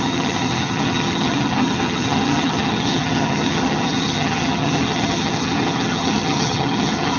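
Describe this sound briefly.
Heavy diesel farm machinery running steadily: a loud engine hum with fainter steady higher tones.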